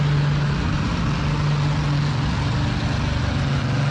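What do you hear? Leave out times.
Antique farm tractor's engine running steadily under load while it pulls a weight-transfer sled at about 11.6 mph.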